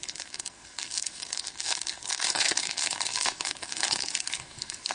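A hockey card pack's wrapper being torn open and crinkled by hand: an irregular run of crackles and tearing, busiest around the middle.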